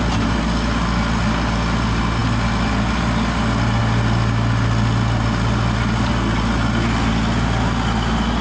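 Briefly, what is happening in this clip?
Kubota tractor's diesel engine running steadily.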